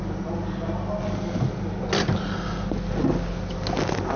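A car engine warming up at idle with a steady low hum. Several short knocks and clicks from the driver moving in the seat and climbing out come through it, the sharpest about three seconds in.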